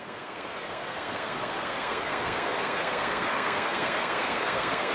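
Sea surf breaking and washing over shoreline rocks: a steady rushing that fades in, growing louder.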